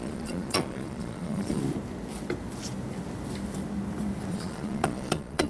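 Yanmar 3TNV88 three-cylinder diesel of a Thwaites 3 tonne swivel dumper idling steadily. Sharp clicks come about a second in and several more near the end.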